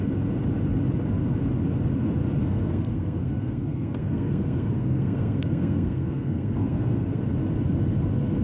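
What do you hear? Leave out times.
Cabin noise of a Boeing 737 airliner on approach, heard from a seat over the wing.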